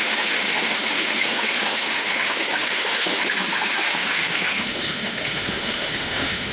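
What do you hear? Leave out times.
Steady trickling of running water, like a small stream, as an even hiss.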